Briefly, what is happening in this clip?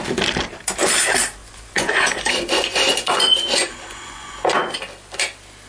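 Steel pieces and hand tools clinking, knocking and scraping on a workbench: irregular clusters of sharp metallic clinks.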